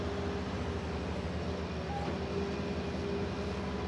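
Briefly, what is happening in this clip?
Hitachi crawler excavator's diesel engine and hydraulics running steadily while digging, with a held whine that wavers slightly. A few faint knocks are heard.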